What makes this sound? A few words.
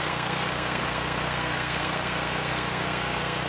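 garden tractor engine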